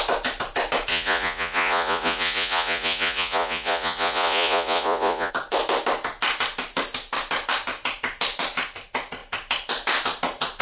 Sound effects > Human sounds and actions
A series of me recording multiple takes in a medium sized bedroom to fake a crowd. Clapping/talking and more original applause types, at different positions in the room. Recorded with a Rode NT5 XY pair (next to the wall) and a Tascam FR-AV2. You will find most of the takes in the pack.
Applaud, Applauding, Applause, AV2, clap, clapping, FR-AV2, individual, indoor, NT5, person, Rode, solo, Solo-crowd, Tascam, XY